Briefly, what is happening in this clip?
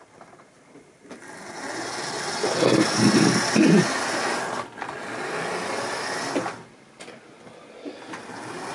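Tri-ang model train running over the track and points: the locomotive's small electric motor whirring and the coaches' wheels rattling over rail joints.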